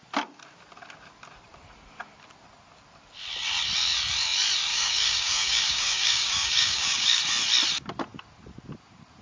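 Small electric fuel pump on a jug of glow fuel running for about four and a half seconds, pumping fuel through the line to the model plane's tank. It is a high whine whose pitch wavers, starting about three seconds in and stopping abruptly.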